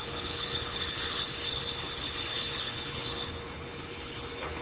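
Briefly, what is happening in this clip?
Sliding table panel saw running with a steady motor whine.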